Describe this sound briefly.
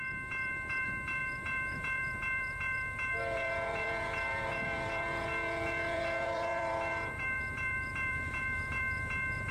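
Air horn of a lead CSX C40-9W diesel locomotive blowing the grade-crossing signal as the westbound freight approaches: two long blasts, a short one and a long one, a multi-note chord. Under it a crossing bell rings steadily and the train's rumble grows.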